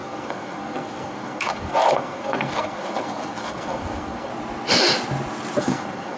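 A plastic scale model tank being handled on a desk: a few faint clicks and rustles over quiet room hiss. There is one louder, short hiss about four and a half seconds in.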